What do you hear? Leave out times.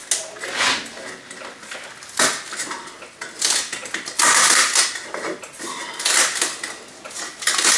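Irregular metallic clicks and clanks as sheet-metal stove pipe parts and a trim ring are worked into place by hand.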